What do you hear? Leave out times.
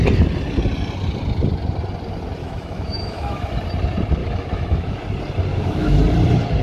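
Double-decker bus passing close by and driving away, its diesel engine loudest as it goes past.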